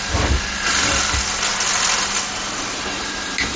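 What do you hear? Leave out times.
Sharp metallic clicks and taps as a hand works the jaws of a homemade glass lathe's chuck.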